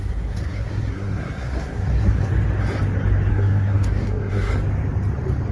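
City street traffic: a steady low engine hum from cars on the street, growing somewhat louder through the middle of the stretch.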